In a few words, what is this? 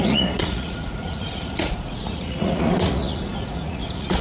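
bird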